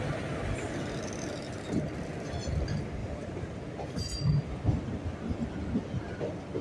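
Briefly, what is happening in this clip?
A train running on the rails close by, with a steady rumble and rattle of wheels and coaches.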